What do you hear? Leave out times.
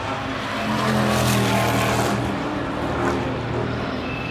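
Race car engines running hard at speed as cars pass one after another. The engine note rises and falls with throttle and gear changes, swelling louder several times.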